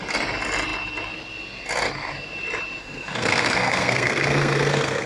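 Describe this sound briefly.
Electric hand mixer running, its twin beaters whipping cream in a glass bowl toward soft peaks, with a steady high motor whine.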